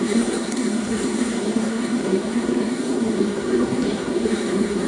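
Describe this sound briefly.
TIG welding arc tacking a metal rod held in a vise.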